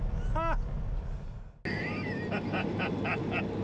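A man laughing in a moving semi-truck cab over the steady drone of the engine and road: first a short laugh, then, after an abrupt cut less than two seconds in, a run of about four rhythmic ha-ha-ha bursts.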